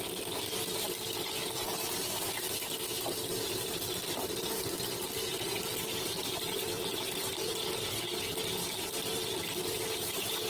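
A whole tilapia shallow-frying in hot oil in a nonstick pan, giving a steady sizzle with a few faint pops of spitting oil, as its second side fries toward golden brown.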